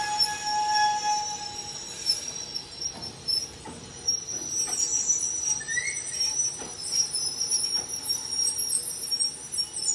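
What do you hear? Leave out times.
Loaded HOA stone hopper wagons rolling past, their wheels squealing in thin, steady high tones, with scattered clanks and knocks from the running gear over a low rumble.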